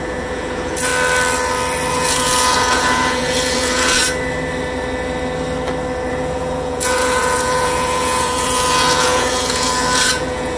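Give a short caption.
Woodshop jointer running with a steady hum.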